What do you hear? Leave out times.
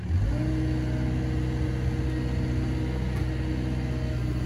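Takeuchi TB250 mini excavator's diesel engine running steadily at low revs.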